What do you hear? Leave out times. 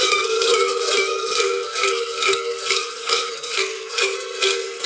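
Cowbells worn on the belts of carnival masked figures, clanking continuously with each step as the wearers walk.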